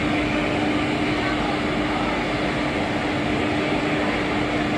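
Stationary electric locomotive running idle: a steady, even machinery whir with one constant hum held underneath.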